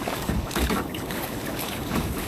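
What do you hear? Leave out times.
Water splashing and sloshing around a sea kayak on the open ocean.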